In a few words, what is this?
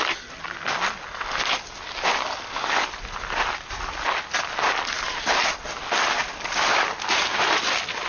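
footsteps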